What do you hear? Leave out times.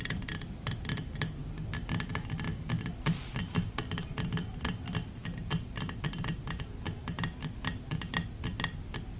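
Rapid, continuous tapping on small glass mini-bar bottles.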